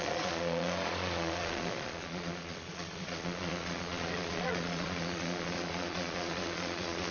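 Nissan 240SX engine running with its hood open, revs rising and falling once about half a second in, then settling to a steady idle. The engine is idling to bleed its cooling system, and the owner suspects a remaining vacuum leak.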